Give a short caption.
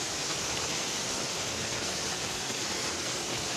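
Cyclone-force wind and heavy rain: a steady, unbroken rush of noise.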